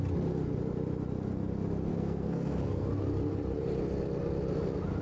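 Motorcycle engine running steadily at an even pitch while riding along.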